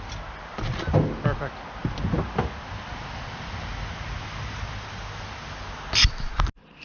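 A few light knocks and handling noises of a wooden 2x4 stake against the steel side of a dump trailer, over steady outdoor background noise, with one short sharp noise near the end.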